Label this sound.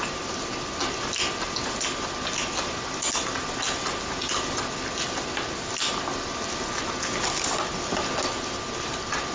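chewing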